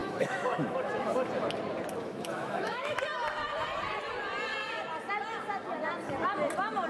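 Indistinct chatter of several voices overlapping, echoing in a large sports hall, with a few sharp clicks scattered through.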